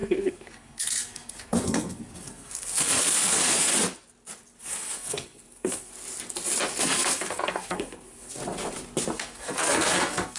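Large cardboard shipping box being pulled open and worked off its contents by hand: the cardboard rustles, scrapes and knocks, with one long scrape lasting about a second about two and a half seconds in.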